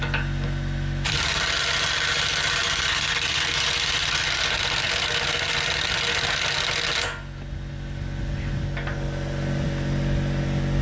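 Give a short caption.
Pneumatic impact wrench hammering on the cutting-edge bolts of a bulldozer blade in three long bursts.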